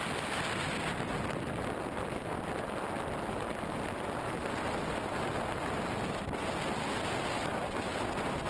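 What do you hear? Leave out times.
Steady rush of wind buffeting the microphone of a camera mounted outside a Jeep Wrangler driving fast over a sandy desert track, with the vehicle's driving noise mixed in.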